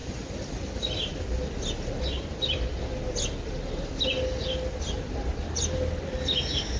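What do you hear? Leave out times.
Small birds chirping.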